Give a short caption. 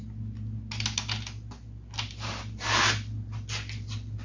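Hand wrench work on small-block Chevy connecting-rod bolts: a quick run of ratchet clicks, a scrape of metal, and a few sharp single clicks of a click-type torque wrench letting go at its set torque. A steady low hum runs underneath.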